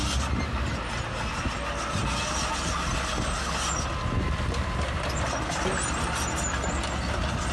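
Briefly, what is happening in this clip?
Heavy diesel earthmoving machinery running under load.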